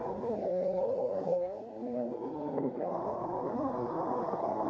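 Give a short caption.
Jet ski engine running at speed over rushing wind and water.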